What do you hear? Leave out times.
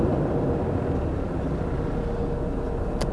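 Steady road and engine rumble of a car driving, heard from inside the cabin.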